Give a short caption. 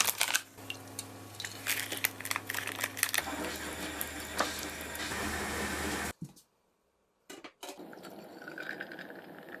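Hot pot broth bubbling and liquid being stirred, heard as a string of short clips, each cut off abruptly.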